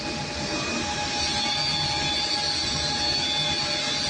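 Automatic PCB assembly machine running: a steady mechanical whir and hum with a few thin, high whining tones over it.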